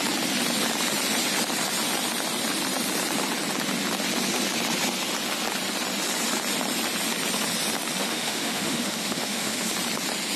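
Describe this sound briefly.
Steady rain falling, an even hiss without a break.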